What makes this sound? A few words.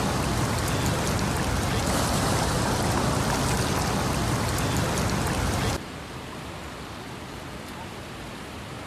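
ambient noise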